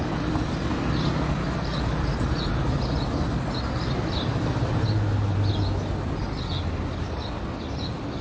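Steady street traffic noise, with small birds chirping over it again and again.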